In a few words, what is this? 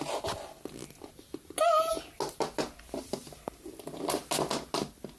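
toy figurines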